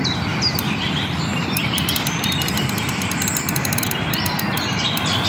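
Small birds chirping, short falling calls repeated over a steady outdoor background hiss, with a run of faint, quick high clicks in the middle.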